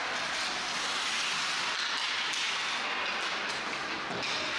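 Ice hockey game sound: skate blades scraping and carving on the ice over a steady rink hiss, with a few sharp clicks of sticks on the puck. A low thud near the end.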